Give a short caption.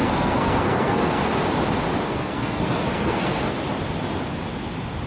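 Pacific Ocean surf on a sandy beach.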